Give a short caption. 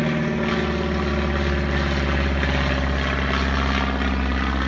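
Float plane's piston engine and propeller droning steadily as it flies low overhead.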